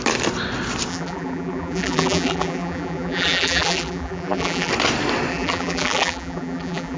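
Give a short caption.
Plastic packs of fishing jigs crinkling and clicking as they are handled and dropped into a clear plastic tackle box.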